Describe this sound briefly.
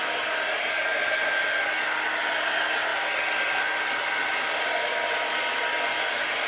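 Handheld electric craft heat tool blowing steadily, a constant whir with a steady hum, drying freshly applied chalk paste on a wooden board.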